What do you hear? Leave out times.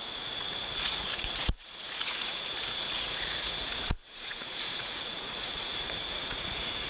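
Steady high-pitched insect chorus ringing in several bands.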